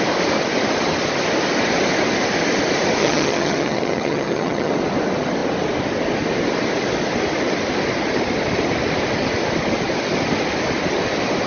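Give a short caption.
Ocean surf washing up a sandy beach: a steady hiss of breaking waves and shallow water running over the sand.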